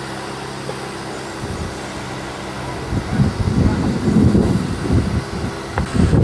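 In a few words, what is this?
engine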